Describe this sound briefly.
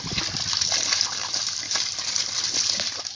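A stream of water from a hose falling and splashing onto wet, muddy concrete: a steady hiss with scattered splatters.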